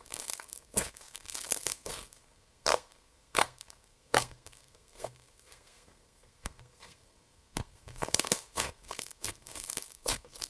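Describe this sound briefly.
Soft white snow butter slime being squeezed and pressed between two hands, giving quick runs of small clicks, pops and crackles.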